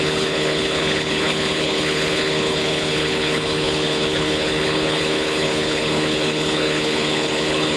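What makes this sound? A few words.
fire pump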